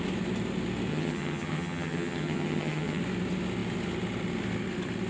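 John Deere 3025E compact tractor's three-cylinder diesel engine running steadily as the tractor drives across the hayfield, heard close up from the driver's seat.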